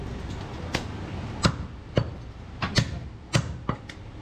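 Butcher's cleaver chopping through a goat leg on a wooden chopping block: about seven sharp, unevenly spaced chops.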